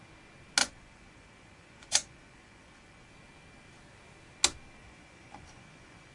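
Three sharp single clicks, irregularly spaced a second or more apart, then a fainter click, over a faint steady high-pitched tone.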